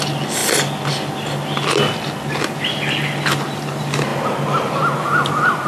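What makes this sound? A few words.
eating, bird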